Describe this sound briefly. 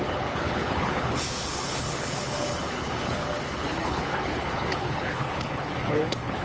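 Detroit Diesel 6V92TA two-stroke diesel engine of a Novabus Classic city bus running steadily as the bus drives up and past.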